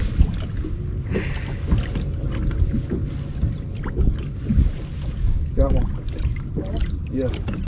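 Wind buffeting the microphone and small waves lapping against a bass boat's hull: a steady low rumble with scattered small knocks, and faint voices near the end.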